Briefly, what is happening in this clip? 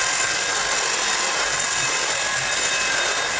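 Cordless 2-in-1 stick vacuum cleaner running steadily, its motor giving a high whine over the rush of suction as it is pushed along a wooden floor.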